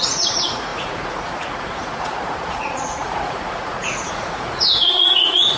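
Songbirds calling in forest: a quick run of high chirps at the start, a few faint short calls in the middle, and a louder call about four and a half seconds in that dips and rises in pitch.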